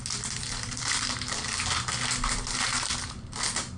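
An Upper Deck SPx hockey card box being opened and its foil-wrapped pack pulled out: a run of crinkling and rustling of foil and cardboard that fades out near the end.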